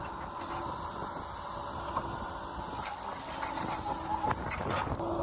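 An excavator running its hydraulic flail mower attachment: a steady machine hum with a held tone. A run of sharp clicks and cracks comes in the second half.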